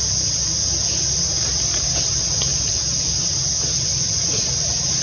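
A steady, high-pitched chorus of insects, droning without a break, over a low rumble.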